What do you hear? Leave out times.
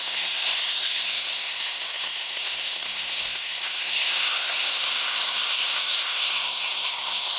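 Chicken pieces frying in hot oil in a cast iron skillet: a steady, loud sizzle.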